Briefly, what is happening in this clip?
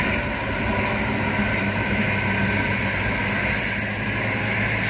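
Coach bus's exhaust heard from close behind at highway speed: a loud, steady "suosss" hiss over the low hum of the engine.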